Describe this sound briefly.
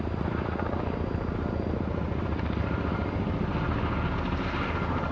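Firefighting helicopter flying over, its rotor and engine running steadily.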